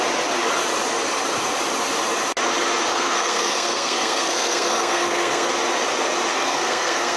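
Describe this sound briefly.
Handheld hair dryer running steadily, a rush of air with a thin high whine, as it blow-dries hair over a round brush.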